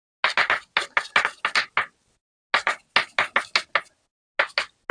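Chalk writing on a blackboard, sped up: quick sharp taps and short strokes of the chalk in three runs with brief pauses between them.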